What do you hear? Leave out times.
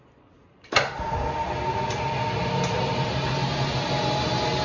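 A few sharp clicks and knocks.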